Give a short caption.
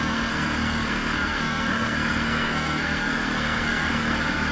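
ATV engine running steadily, heard from on board the moving quad.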